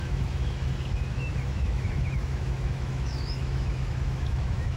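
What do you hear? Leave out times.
Marsh ambience in light spring rain: scattered short bird chirps and calls over the faint patter of rain on the water, with a low steady rumble underneath.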